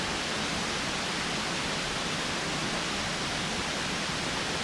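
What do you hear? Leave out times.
Steady, even hiss with no distinct sounds in it.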